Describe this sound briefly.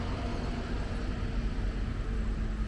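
Street traffic: a city bus and cars driving by.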